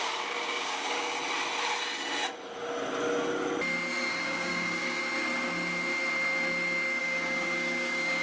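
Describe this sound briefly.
A Powertec bandsaw runs and cuts through a wooden board.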